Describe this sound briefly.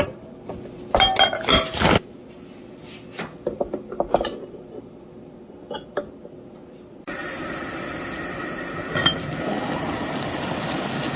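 Plastic packaging crinkling and rustling in irregular bursts, with a few light clinks and knocks as frozen dumplings are set into a metal steamer pot.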